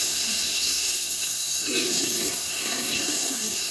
Sound effects > Natural elements and explosions
WATRFizz-Samsung Galaxy Smartphone, MCU Antacid, Tablet, Drop, Fizz Nicholas Judy TDC
An antacid tablet drop with a plop and fizzing.
antacid, drop, fizz, Phone-recording, plop, tablet